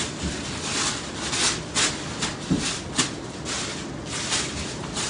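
Tissue paper rustling and crinkling as it is handled and folded, in a string of irregular short rustles.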